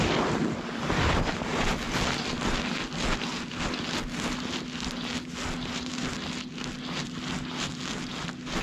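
Fly line being stripped in by hand through the rod guides, a run of short, uneven rasps and swishes, with wind on the microphone and small waves lapping against the float tube.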